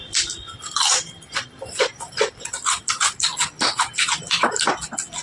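Close-up crunching and chewing of crunchy snack chips: many short, sharp crunches in an uneven rhythm, the loudest about half a second in.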